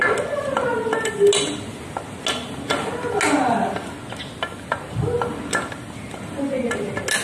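Irregular sharp metallic clicks and ticks, a dozen or so, as pliers work on the metal housing of a Ka-band VSAT transceiver during disassembly.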